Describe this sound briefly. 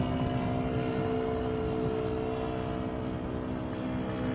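Saito glow engine of a Ben Buckle Super Buccaneer model plane running at low throttle overhead, a steady even note that slowly grows fainter.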